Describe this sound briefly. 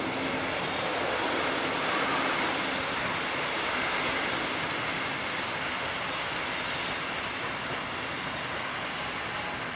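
Locomotive-hauled passenger train passing over a level crossing.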